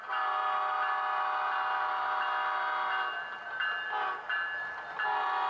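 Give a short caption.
Diesel locomotive horn sounding the grade-crossing signal.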